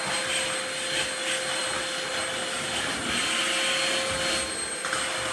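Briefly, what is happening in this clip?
Canister vacuum cleaner running steadily, its nozzle worked over a hard tiled floor, with a few sharp knocks now and then.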